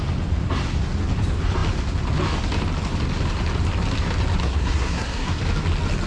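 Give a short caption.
Steady low rumble of wind buffeting a handheld camera's microphone while walking, with faint voices of other passengers.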